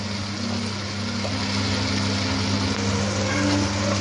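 Banana blossom and prawn curry sizzling faintly in a kadai over a steady low hum, with a single light click about three seconds in.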